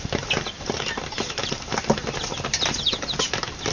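Young native chickens pecking feed from a plastic feed tray: a fast, irregular patter of faint beak taps, with a few soft high peeps.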